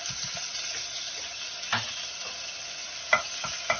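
Minced garlic sizzling in hot cooking oil in a frying pan, stirred with a wooden spatula. Over the steady sizzle come a few sharp knocks of the spatula against the pan, most of them in the second half.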